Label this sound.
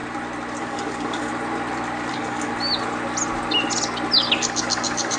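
bird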